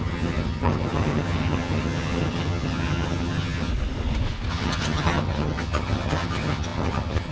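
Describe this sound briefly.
2021 Trek Slash 7 mountain bike running fast down a dirt flow trail.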